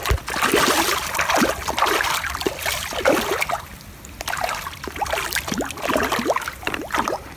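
Rainbow trout splashing at the water's surface as they take thrown food: a run of irregular small splashes and slurps that thins out near the end.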